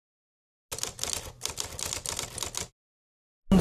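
Typewriter keys clacking in an irregular run of about a dozen strokes lasting two seconds, then stopping. A woman starts speaking just before the end.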